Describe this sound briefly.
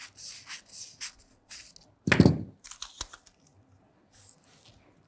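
Scissors snipping through paper pattern in a run of short cuts, cutting open a bodice pattern to move the shoulder dart, with paper rustling. A few soft knocks on the table.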